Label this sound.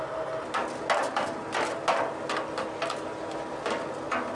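flour sifter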